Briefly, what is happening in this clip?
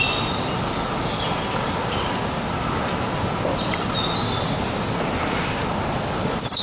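A small songbird singing outdoors.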